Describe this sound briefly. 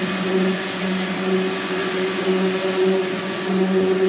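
Electric power sander running steadily with an even motor hum, sanding the gel coat of a fiberglass Sunfish sailboat hull.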